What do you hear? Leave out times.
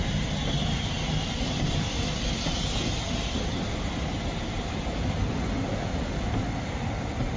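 Passenger coaches of a steam-hauled train rolling past close by, a steady noise of wheels running on the rails.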